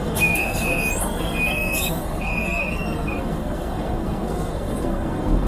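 Interior of a moving Volvo city bus: a steady rumble of engine and road. In the first half, three short high-pitched squeals sound one after another.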